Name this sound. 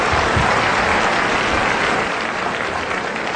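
applause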